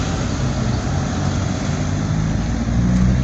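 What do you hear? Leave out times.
Road traffic.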